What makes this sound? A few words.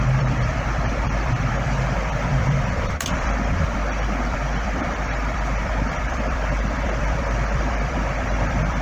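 background noise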